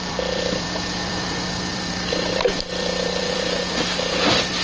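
Domestic cat purring, faint and on-and-off, with a sharp tap about two and a half seconds in.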